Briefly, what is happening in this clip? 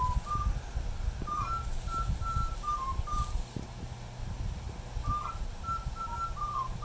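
A tune whistled in short, stepping notes. Underneath, a low irregular rumble of handling noise from the phone moving close over the puppy.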